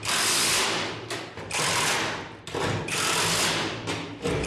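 Cordless power driver running screws into a steel garage door panel to fasten its hardware, in about four short runs of a second or less each, the motor humming under the rattle.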